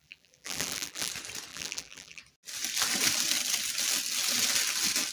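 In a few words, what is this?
plastic bag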